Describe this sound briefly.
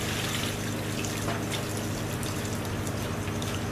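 A motor runs with a steady low hum.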